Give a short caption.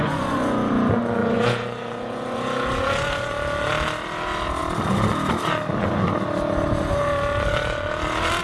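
Ferrari F430's 4.3-litre V8 through its new X-pipe exhaust, driven hard at speed: the engine note rises and falls with several quick drops in pitch at gear changes.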